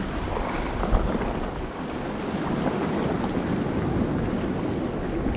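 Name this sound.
wind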